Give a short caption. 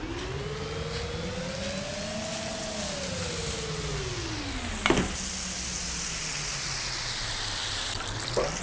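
Battered chicken pieces deep-frying in hot oil in an electric fryer, a steady bubbling sizzle.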